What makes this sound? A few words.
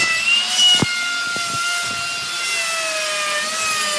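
router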